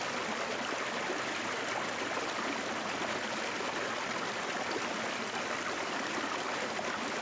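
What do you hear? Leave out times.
A stream flowing: a steady, unbroken rush of water.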